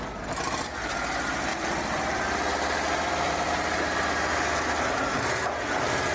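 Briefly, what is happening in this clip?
LuAZ-969 off-roader's air-cooled V4 engine idling steadily just after being started.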